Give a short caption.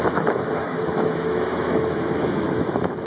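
Skis sliding and scraping over snow.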